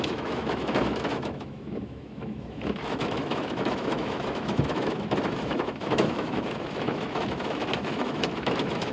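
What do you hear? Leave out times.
Heavy thunderstorm rain hitting the car's roof and windshield, a dense patter of drops heard from inside the cabin.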